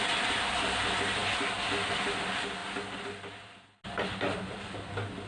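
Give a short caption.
Wet tamarind paste and chili powder sizzling in hot oil in a kadai as a wooden spatula stirs them through fried mint and coriander leaves.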